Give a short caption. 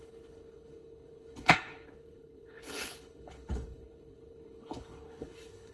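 Kitchen knife and celery stalks knocking on a wooden cutting board while the celery is trimmed.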